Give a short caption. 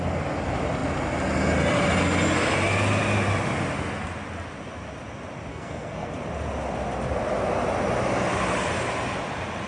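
Toronto Transit Commission city buses driving past in street traffic, engines and tyres swelling up and fading away several times as each vehicle passes.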